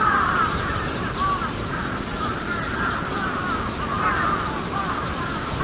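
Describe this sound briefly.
Many birds calling at once: a dense chatter of short, overlapping chirping calls.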